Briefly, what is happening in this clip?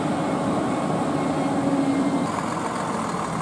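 Diesel engine of a heavy Volvo FH tractor unit pulling a heavily loaded low trailer. The engine runs steadily, its pitch sliding down and rising again as the truck moves slowly with the load.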